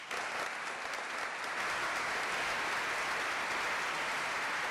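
Audience applauding, the clapping growing louder a moment in and then holding steady.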